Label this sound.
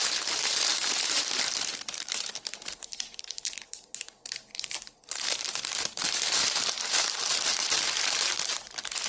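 plastic bag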